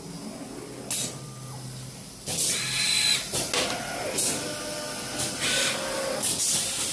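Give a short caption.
Automated wiring-harness production machinery at work: repeated sharp clicks and short hisses of pneumatic valves and cylinders, over a faint hum of robot-arm motors.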